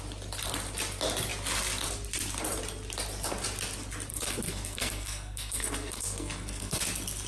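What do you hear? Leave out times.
Macaws and a cockatoo feeding from a metal seed tray: a steady scatter of small clicks and crackles from beaks cracking seed and pecking at the tray.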